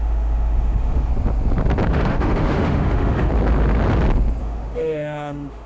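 Goodman heat pump outdoor unit running in cooling mode, its condenser fan blowing air up through the top grill and buffeting the microphone with a steady low rumble and gusty rushing. The rushing is loudest in the middle and eases off about four seconds in.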